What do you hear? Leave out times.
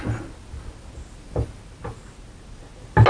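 Handling noises of a plywood workpiece and small tools at an idle drill press.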